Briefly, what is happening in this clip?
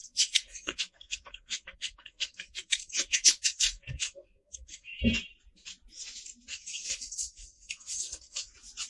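Close-up eating sounds.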